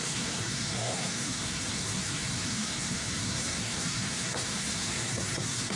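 Pork ribs, onions and tomatoes sizzling steadily in a frying pan, with a few light clicks in the second half.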